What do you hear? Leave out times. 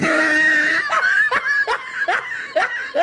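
A person laughing hard: a long wavering laugh.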